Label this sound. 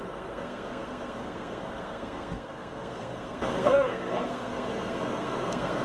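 hum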